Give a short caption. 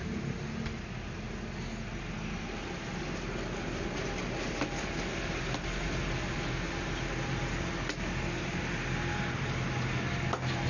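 Steady low motor-like rumble that grows slowly louder, with faint voices in the background and a few sharp knocks.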